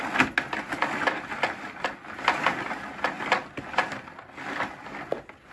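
A Dyson Big Ball Allergy 2 canister vacuum's cord rewind reeling in its long power cord, with a steady run of rattles and clicks as the cord is drawn in.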